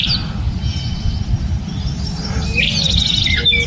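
Small birds chirping and trilling over a low, steady outdoor rumble, with a quick series of calls about three seconds in.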